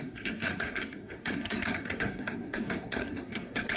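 Computer keyboard keys clicking in a quick, uneven run of taps.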